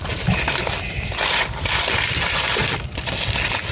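Paper wrapper rustling and crinkling in uneven bursts as a take-out burger is unwrapped by hand.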